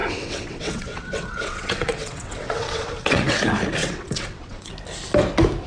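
Dried chili flakes shaken out of a glass jar onto a plate of food, a light patter of small clicks. There are a couple of sharp knocks, about three seconds in and, loudest, about five seconds in.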